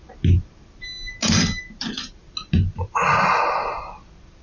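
Clicks and knocks of a partly opened smartphone and metal tweezers being handled. The loudest comes about one and a half seconds in and rings briefly. About three seconds in there is a short scraping rub lasting about a second.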